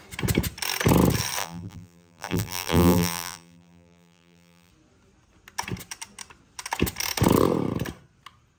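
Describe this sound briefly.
McCulloch Pro Mac 570 two-stroke chainsaw being pull-started: three short bursts on the starter cord.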